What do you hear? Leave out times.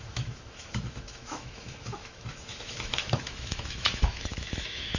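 Dog and puppy claws tapping and scrabbling irregularly on a hardwood floor as they play-wrestle, with a few dull knocks.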